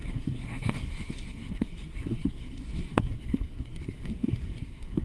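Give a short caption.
Mountain bike riding fast down a dirt forest trail.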